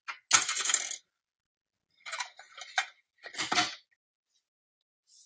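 Rusty pressed-steel Nylint Ford Bronco toy clattering and scraping against a metal tabletop as it is handled and turned: a loud metallic clatter about half a second in, then two more clinking, scraping bursts around two and a half and three and a half seconds in, and a faint clink near the end.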